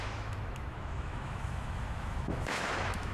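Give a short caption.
Rising ground spinners (Brummkreisel fireworks) lit one after another with a jet torch lighter, each spin-up and lift-off a burst of loud hissing. There are four such bursts and a few sharp pops.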